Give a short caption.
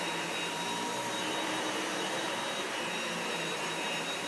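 Dyson V8 Total Clean cordless stick vacuum running on standard suction with its floor head on carpet: a steady high whine with rushing air, its tone shifting slightly now and then as the head is pushed back and forth.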